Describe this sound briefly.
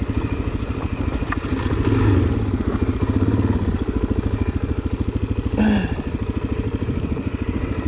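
Suzuki DR-Z400SM's single-cylinder four-stroke engine running under way, its note rising and falling with the throttle.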